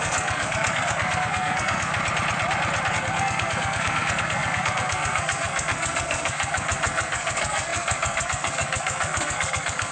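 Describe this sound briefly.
Kubota RD 85 hand tractor's single-cylinder diesel engine running steadily under load as it pulls a plough through a wet rice paddy, an even, fast pulsing beat.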